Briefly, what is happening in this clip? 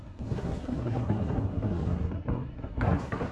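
Footsteps on paving slabs and gravel.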